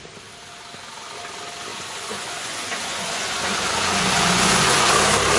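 A motor vehicle approaching on a wet road: the hiss of its tyres on the wet asphalt grows steadily louder, peaks near the end with its engine heard low underneath, then begins to ease.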